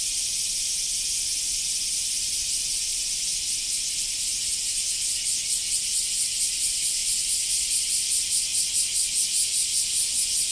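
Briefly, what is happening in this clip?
Cicada chorus: a loud, steady, shrill buzzing hiss with a fast pulse running through it.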